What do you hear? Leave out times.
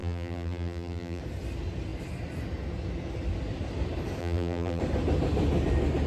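Norfolk Southern freight train's cars rolling past on the rails.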